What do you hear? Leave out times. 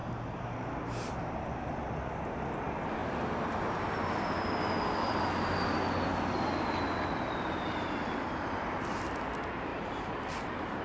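Steady road traffic rumbling past.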